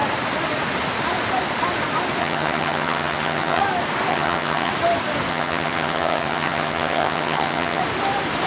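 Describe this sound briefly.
Fast, shallow mountain river rushing over rocks: a steady, even rush of white water.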